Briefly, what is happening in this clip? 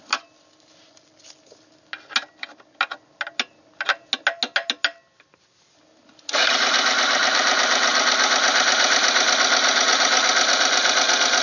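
A few clicks and knocks as the oil tester's lever arm and temperature probe are set in place.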